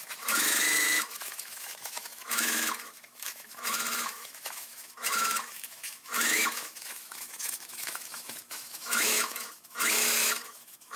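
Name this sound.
sewing machine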